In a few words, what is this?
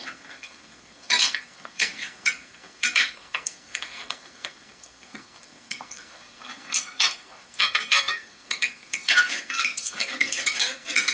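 clinking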